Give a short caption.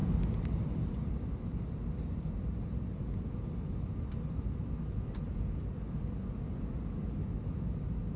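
Airliner cabin noise during the descent to land: a steady low rumble of engines and rushing air.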